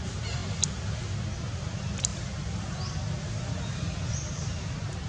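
Outdoor ambience: a steady low rumble, two sharp clicks about a second and a half apart, and faint short high chirps near the middle and near the end.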